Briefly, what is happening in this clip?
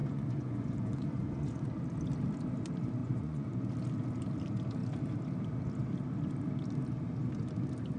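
Beef broth poured from a glass measuring cup into a foil pan of roasts and onions, liquid splashing into the pan, over a steady low rumble.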